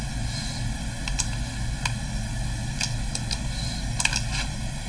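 Several faint computer clicks as code is copied and pasted into an editor, over a steady low hum and hiss of background noise.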